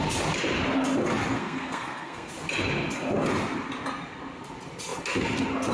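Steel angle post production line running: steady machine noise broken by irregular metallic knocks and clanks.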